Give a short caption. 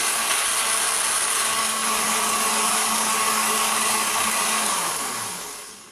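Electric countertop blender running at a steady speed, grinding lemon juice with onion, bell peppers and garlic into a wet seasoning paste.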